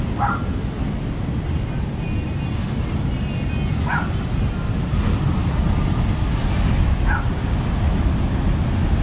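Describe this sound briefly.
Heavy storm-driven surf breaking on the shore and against a stone seawall.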